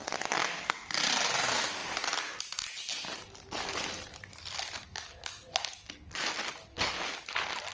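Clear packing tape pulled off the roll with a rasping screech and pressed onto a plastic-bag parcel, with the plastic crinkling and knocking as the parcel is handled and turned.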